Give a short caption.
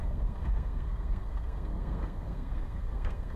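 Wind buffeting the microphone of a moving camera: a steady low rumble.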